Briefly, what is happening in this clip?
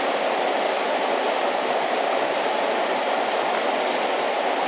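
Steady rushing of a small waterfall and river current, an even hiss that does not change.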